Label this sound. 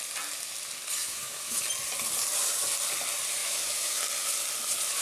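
frying chicken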